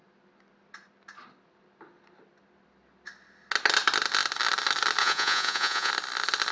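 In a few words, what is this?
MIG welder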